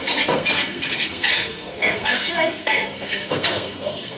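Dishes and cutlery clinking and clattering in a row of sharp, irregular knocks, with voices in the background.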